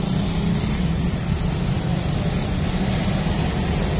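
Road traffic of many motor scooters and motorcycles running at low speed as they stream over a railway level crossing, a steady low engine drone with a faint steady high hiss above it.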